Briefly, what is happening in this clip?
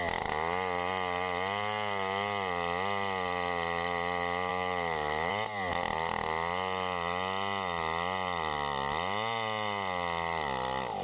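Two-stroke Stihl chainsaw at full throttle ripping a coconut log lengthwise. The engine pitch sags and recovers again and again as the chain loads up in the long cut.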